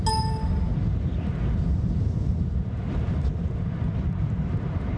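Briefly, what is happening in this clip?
Strong gusting wind buffeting the camera's microphone, a loud, steady low rumble.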